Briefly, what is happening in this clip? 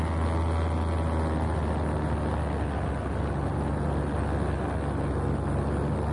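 Paramotor's engine and propeller running steadily in flight, the engine note slowly sinking and rising several times.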